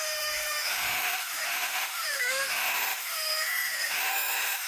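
Dremel rotary tool grinding down overlong metal screws on a drone frame: a steady high whine that sags in pitch several times as the wheel bites into the metal, over a gritty grinding hiss.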